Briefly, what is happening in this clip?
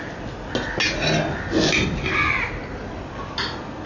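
Eating sounds at a stainless-steel plate: fingers mixing rice and greens click and scrape against the metal, between soft chewing.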